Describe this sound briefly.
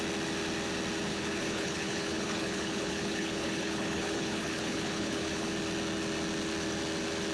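Cabin noise of a 1946 Stinson 108 light aircraft in flight: its six-cylinder Franklin engine and propeller droning loudly and steadily.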